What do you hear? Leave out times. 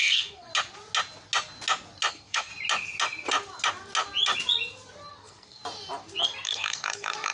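Javan myna (jalak kebo) singing.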